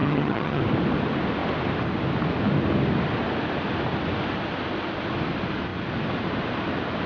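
Heavy rain pouring down steadily, a constant wash of rainfall on the street and trees.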